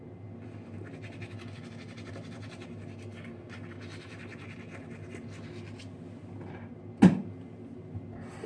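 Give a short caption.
Teeth being brushed with a toothbrush, a faint steady scrubbing.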